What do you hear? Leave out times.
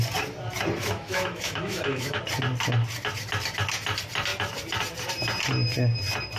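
Multimeter test-probe tips scraping and tapping on the solder pads of an inverter circuit board as resistors are measured one after another: a dense run of small scratchy clicks.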